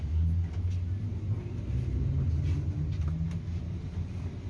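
Interior running noise of an EP2D electric commuter train in motion: a steady low rumble with a hum that rises and falls a little in pitch.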